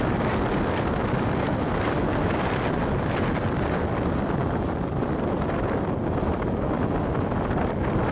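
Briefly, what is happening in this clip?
Steady wind rushing over the microphone, mixed with the road and engine noise of a moving vehicle.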